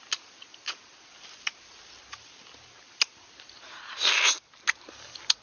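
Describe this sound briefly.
Mouth sounds of a person eating soft ripe fruit: scattered lip smacks and wet clicks.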